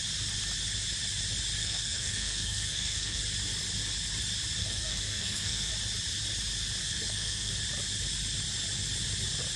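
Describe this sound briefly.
A steady outdoor insect chorus: a continuous high drone over a low background rumble, with a few faint short chirps.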